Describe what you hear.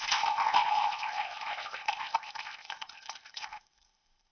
Water running, or being poured into a mug
aqua, bottle, filling, fluid, Liquid, pour, pouring, splash, stream, trickle, water